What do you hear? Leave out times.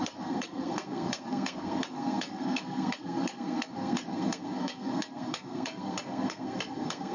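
Hand hammer striking a hot quarter-inch round steel bar on an anvil in rapid, steady blows, rounding and planishing a taper.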